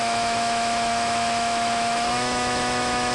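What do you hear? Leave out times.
Electric motor and propeller of a Skywalker 168 model plane whining steadily in flight.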